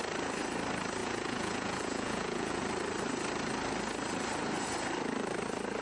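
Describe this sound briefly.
Eurocopter EC135 air ambulance helicopter running and lifting off, its rotor and turbines loud and steady.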